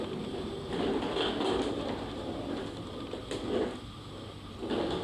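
Plastic casters of a child's ride-on wiggle car rolling over a wooden floor, getting louder in a few surges as the car swings, with a few light knocks.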